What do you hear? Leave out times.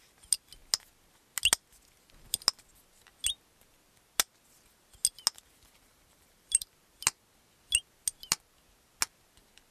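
Maxace Albatross slip joint knife being opened and closed again and again, its blade snapping through the several stops of its backspring: a long, uneven string of sharp metallic clicks and snaps, many with a short high ring, a sound called wicked and likened to an alien.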